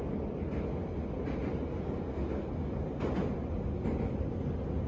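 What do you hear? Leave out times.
An 81-717/714 metro train running, heard from inside the carriage.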